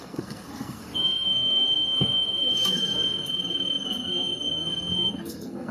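Tram door-closing warning: a steady high-pitched beep held for about four seconds, starting about a second in.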